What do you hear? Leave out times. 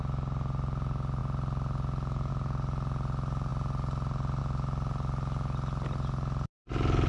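An engine running steadily at a constant speed.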